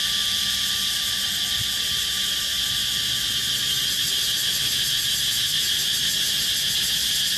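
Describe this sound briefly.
Cicada singing.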